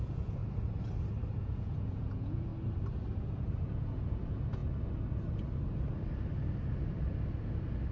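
Pickup truck engine running in a low, steady rumble, heard from inside the cab.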